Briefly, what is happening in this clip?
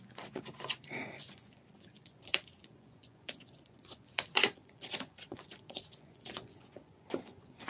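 Protective wrapping being peeled and torn off a new leather handbag and its hardware.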